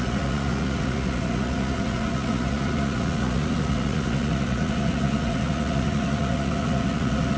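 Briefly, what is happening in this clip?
A steady machine hum with several constant pitched tones over a low noise, unchanging throughout.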